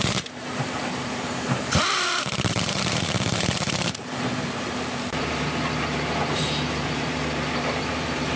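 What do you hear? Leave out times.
Compressed air hissing from an air gun blown at a wheel hub in two short blasts.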